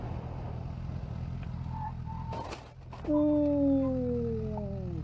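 Sport motorcycle engine running under way. About three seconds in it revs up loudly, and the pitch then falls steadily over about two seconds as the revs drop.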